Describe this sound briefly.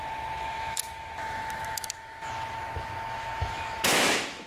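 A .357 Magnum revolver firing a single .38 round into a row of toilet-paper rolls.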